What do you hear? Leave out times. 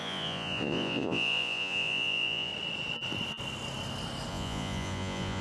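Boeing 737-800's CFM56 jet engines at take-off thrust during the take-off roll.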